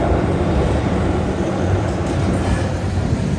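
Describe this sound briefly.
Caterpillar 993K wheel loader's diesel engine running under load, its pitch rising and falling as it pushes marble blocks with a block-handling fork.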